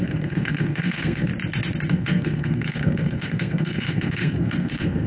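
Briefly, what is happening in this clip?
Wood fire burning in a fireplace and crackling: a dense, irregular stream of small pops and snaps over a low, steady sound of the flames.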